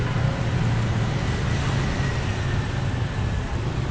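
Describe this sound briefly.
Street traffic of motorbikes and cars, a steady hum of small engines and tyres passing.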